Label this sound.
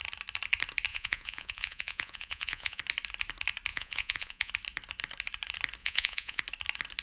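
mechanical keyboard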